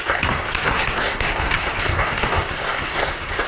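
A room full of people applauding: dense hand clapping that starts suddenly and keeps up steadily.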